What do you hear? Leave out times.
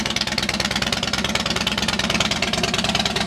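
A 2007 Harley-Davidson Heritage Softail Classic's 96 cubic inch V-twin, fitted with a Vance & Hines exhaust, idling steadily just after starting.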